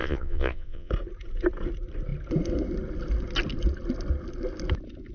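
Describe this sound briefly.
Sea water heard underwater from a snorkeller's camera.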